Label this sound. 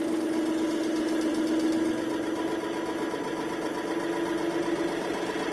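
hydraulic press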